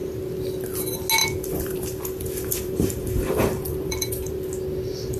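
A spoon clinking against a bowl of oatmeal while eating: one sharp, ringing clink just over half a second in, then a few lighter taps.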